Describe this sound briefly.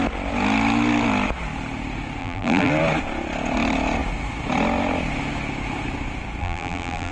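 Motocross bike engine being ridden hard.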